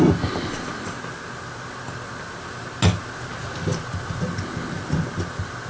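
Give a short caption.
Handling noise from a scale-model engine-block assembly being picked up and turned in the hand on a cutting mat.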